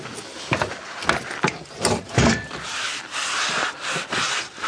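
A few sharp knocks from handling wood, then, from about halfway, hand sanding strokes back and forth along a glued plywood trough, rubbing off the dried glue.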